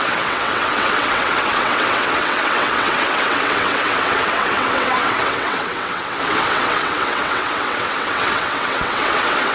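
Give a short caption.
Heavy tropical rain pouring down, a dense, steady hiss that swells slightly now and then.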